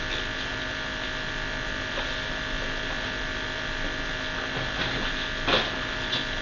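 Steady electrical hum with several fixed tones, a mains-type buzz under the room sound, with a few faint soft rustles or knocks in the second half.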